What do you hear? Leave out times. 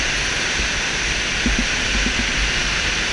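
Wind buffeting a helmet-mounted camera microphone: a steady hiss over a low rumble.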